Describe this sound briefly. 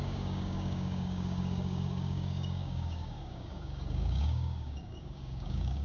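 Forklift engine running close by, its speed rising and falling several times as the forklift drives and manoeuvres under load.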